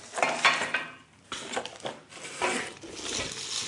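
Plastic packaging crinkling and rustling in several irregular bursts as plastic-wrapped metal parts of a dish drying rack are handled and pulled from a cardboard box.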